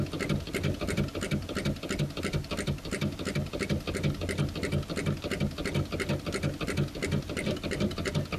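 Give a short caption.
Small Stirling hot-air engine running steadily.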